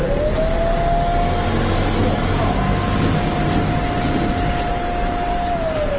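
Cotton candy vending machine running, with a steady mechanical hum under a single whine. The whine rises quickly at the start, holds level and slides down in pitch near the end, like a motor spinning up and winding down.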